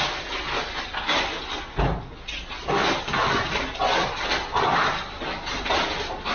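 Irregular knocks and clatter of kitchen cabinet installation work, with a heavy low thump about one and a half seconds in.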